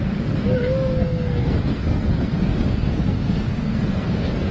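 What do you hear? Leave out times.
Wind buffeting the microphone of a camera on a moving vehicle: a dense, steady low rumble.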